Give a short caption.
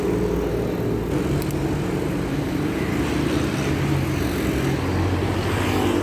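Road traffic: engines of motorcycles and a jeepney running close by, their pitch shifting as they pass.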